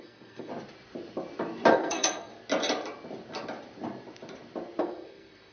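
Hands fitting a metal steering wheel and its bolt hardware onto a steel pedal car: a series of short knocks and clicks, the loudest cluster about one and a half to two and a half seconds in.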